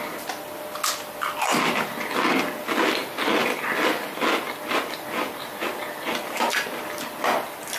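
A person biting into a Pringles potato crisp and chewing it with the mouth closed: a faint run of crisp crunches, the sharpest one at the first bite about one and a half seconds in, then about two or three crunches a second.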